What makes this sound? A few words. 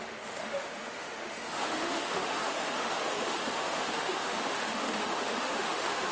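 stream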